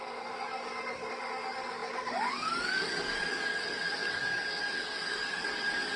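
KitchenAid bowl-lift stand mixer running with its flat beater through a thick cream cheese filling. About two seconds in, its motor whine rises steeply in pitch as it is switched up to whipping speed, then holds steady.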